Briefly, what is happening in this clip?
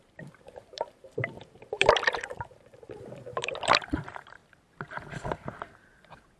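Underwater sound through an action camera's waterproof housing while snorkelling: scattered clicks and knocks.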